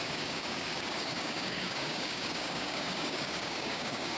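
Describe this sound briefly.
Muddy floodwater rushing over the ground in a flash-flooded seasonal creek, a continuous rushing of water, with rain falling.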